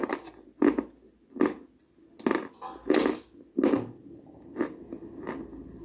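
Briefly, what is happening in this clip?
Close-miked wet mouth sounds of eating soft strawberry yogurt: lip smacks and sucking from the cup. A couple of isolated smacks come first.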